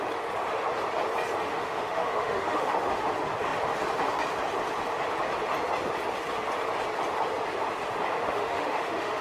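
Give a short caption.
Passenger train of coaches passing close by at speed, a steady, loud rumble with the wheels clacking over the rail joints.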